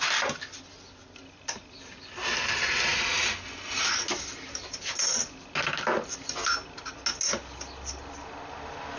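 Rotary cutter rolled along a steel ruler, slicing through a sheet of leather on a cutting mat: a dry rasp of the blade in the leather. Around it come sharp clinks and knocks as the metal ruler and cutter are set down and moved.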